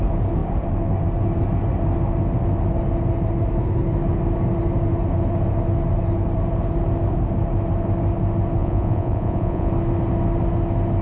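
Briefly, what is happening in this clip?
John Deere 550K crawler dozer's diesel engine running steadily while grading, a constant low drone with a steady whine over it.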